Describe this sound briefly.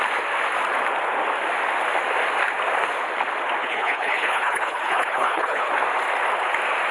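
Sea water washing steadily against the shore rocks, an even, unbroken wash.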